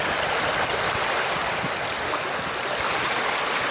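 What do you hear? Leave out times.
Water rushing steadily out of concrete canal check gates and churning down the channel, a continuous even roar of flowing water.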